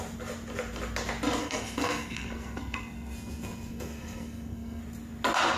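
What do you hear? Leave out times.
A small cleaning tool scraping and brushing inside a robot vacuum's plastic brush housing: irregular scratchy strokes and clicks.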